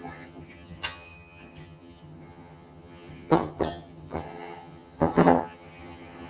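Metal TV wall-mount parts being handled: a handful of sharp clinks and knocks as the bracket pieces are picked up and set down, with quiet rustling of packaging between.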